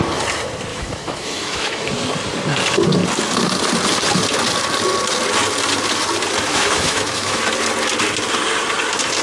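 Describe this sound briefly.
Small portable cement mixer running, its drum turning with wet concrete and gravel tumbling and rattling inside, the mix sliding out as the drum is tipped.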